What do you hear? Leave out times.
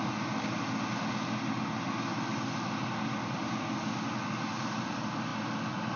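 Claas Lexion 660 combine harvester threshing: a steady drone of engine and threshing machinery with several held tones, slowly fading as it pulls away.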